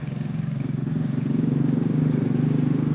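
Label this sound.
vehicle engine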